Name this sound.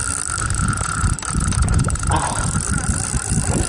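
fishing reel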